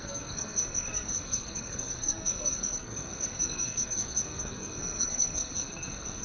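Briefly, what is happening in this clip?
Insects singing in a continuous chorus: a steady, rapidly pulsing high trill, with fainter intermittent chirps lower in pitch.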